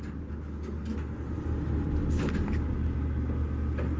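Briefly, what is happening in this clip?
Steady low hum and rumble of a vintage R&O hydraulic elevator as the car comes down to the lobby.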